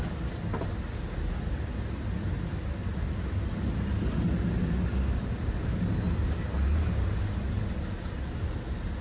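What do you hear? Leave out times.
A bus running on the road.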